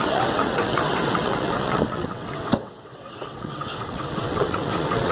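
Butcher's cleaver chopping chicken on a wooden chopping block, one sharp chop about two and a half seconds in and a few fainter knocks, over a steady mechanical hum.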